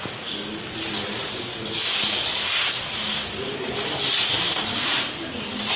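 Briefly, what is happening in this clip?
Hands kneading wheat-flour dough in a steel plate.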